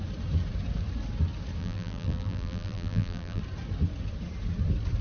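Steady low rumble of a moving car, with irregular low thumps over a hiss.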